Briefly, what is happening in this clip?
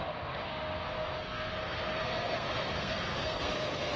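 Two widebody jets passing low overhead on final approach. A Boeing 777-300ER's GE90 engines swell to a peak and fade with their whine falling in pitch as it passes.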